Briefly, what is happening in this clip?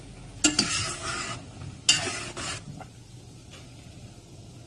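Dumpling soup bubbling at the boil in a stainless steel pot.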